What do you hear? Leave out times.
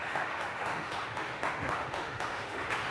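Audience applauding, a dense, steady clapping that holds throughout.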